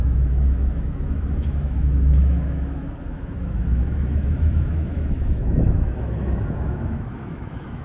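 Road traffic alongside a city pavement: a heavy, steady low engine rumble from vehicles on the road, which dies away about seven seconds in to a quieter street hum.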